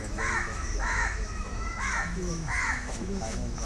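A bird calling over and over in a steady series, about two short calls a second.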